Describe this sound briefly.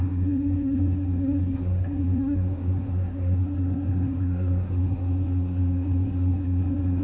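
Caterpillar CW34 pneumatic-tyred roller's diesel engine running steadily while the roller travels, heard from the operator's cab: a constant deep hum with a steady higher tone over it.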